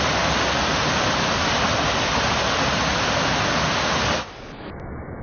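Mountain stream rushing and splashing over boulders, a steady rush of water. Just over four seconds in it suddenly drops in level and turns muffled, losing its hiss.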